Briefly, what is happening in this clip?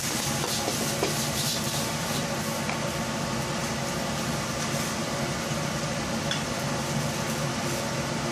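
Commercial gas wok stove running with a steady, loud mechanical drone, while water bubbles in the wok and a ladle stirs and splashes it.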